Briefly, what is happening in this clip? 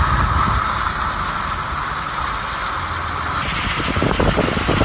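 A vehicle driving slowly on an icy road: a low engine and tyre rumble, with wind buffeting the phone's microphone held out of the window.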